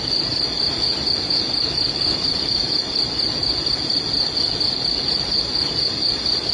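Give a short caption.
Insect trilling steadily on one high pitch in a fast, even pulse.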